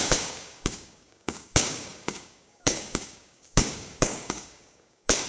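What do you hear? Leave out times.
A 240-shot aerial fireworks cake firing shot after shot.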